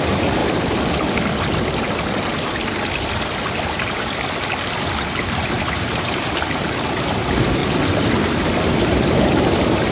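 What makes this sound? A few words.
water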